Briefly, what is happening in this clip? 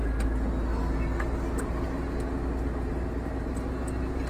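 Scania R440 truck under way, heard from inside the cab: a steady low diesel engine and road rumble with a few small rattles and clicks.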